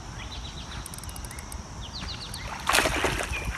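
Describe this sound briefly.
Birds chirping in short falling notes over a quiet pond bank.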